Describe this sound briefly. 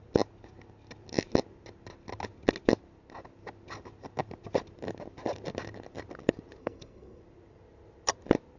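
Handling noise picked up by a night-vision camera mounted on an air rifle's scope.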